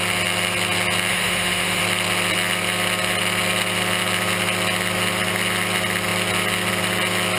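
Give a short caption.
Engine and propeller of an Aerochute powered-parachute microlight running steadily in cruising flight.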